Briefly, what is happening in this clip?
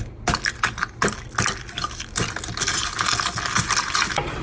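Minced garlic frying in oil in a nonstick frying pan.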